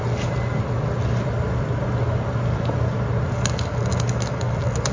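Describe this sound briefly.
Water boiling in a stainless steel saucepan over a steady low hum.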